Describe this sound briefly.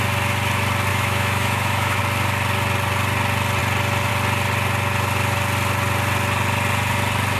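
Small engine mounted on a portable truck scale trailer, running steadily at a constant speed.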